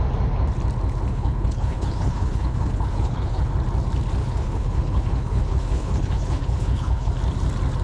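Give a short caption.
Fishing boat's engine running steadily as a low hum.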